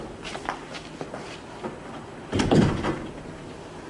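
A cell door shut with a heavy thud about two and a half seconds in, after a few faint clicks and shuffles.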